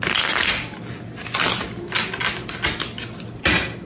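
A deck of oracle cards being shuffled and handled by hand: a series of short rustling bursts, the loudest about half a second in, with a sharp snap near the end.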